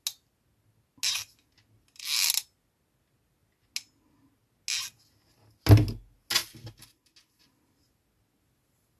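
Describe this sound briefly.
Short, scattered rustles and clicks of hands working yarn and crochet materials, about nine separate bursts with quiet between.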